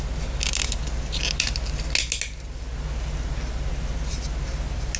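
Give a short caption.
Sharp plastic clicks and snaps as a car phone mount's vent clip and ball joint are worked by hand.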